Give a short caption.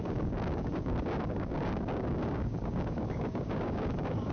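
Loud wind buffeting the microphone on the open deck of a boat, a dense, rapidly fluttering noise with no break.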